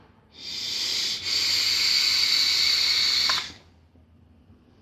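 A long draw on an e-cigarette through a Herakles tank: a loud steady hiss of air pulled through the firing coil, with a brief break about one and a half seconds in, cutting off sharply after about three seconds. A faint exhale of vapour follows.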